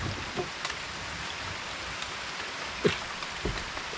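Steady hiss of light drizzle falling on the river, with two short sounds about three seconds in.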